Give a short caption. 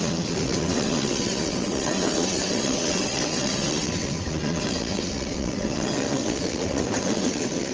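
BNSF freight train passing close by.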